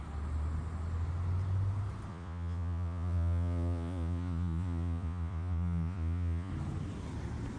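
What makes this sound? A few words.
traffic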